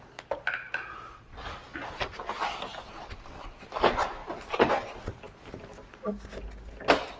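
Handling noise at a car's windscreen pillar: irregular short rustles, rubs and scrapes, the sharpest about seven seconds in.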